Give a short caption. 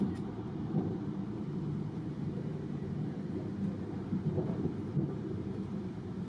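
Passenger train running, a steady low rumble with a low hum, as heard from inside the carriage.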